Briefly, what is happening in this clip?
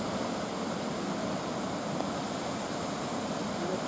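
The Krimml Waterfalls, a large alpine waterfall of the Krimmler Ache, rushing steadily: the constant noise of a heavy volume of falling and crashing water.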